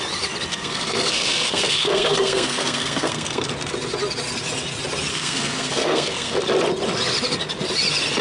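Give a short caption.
Radio-controlled monster trucks racing on dirt: a high motor and gear whine that rises and falls, over the hiss of tyres on the track. Several sharp knocks from landings and impacts.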